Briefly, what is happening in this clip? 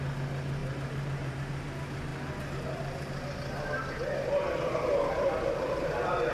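A steady low hum with indistinct voices.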